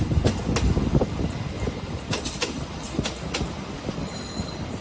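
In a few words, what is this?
train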